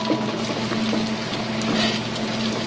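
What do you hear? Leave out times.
Chopped bacon frying in a pot of deep, vigorously bubbling fat: a steady sizzle scattered with small crackles and pops, over a low steady hum.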